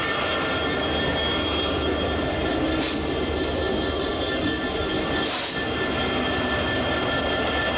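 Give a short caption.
GB Railfreight Class 66 diesel locomotive 66763, with its EMD two-stroke V12 engine, running steadily as it hauls coaches slowly past.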